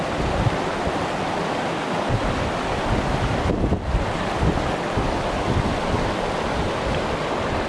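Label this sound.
stream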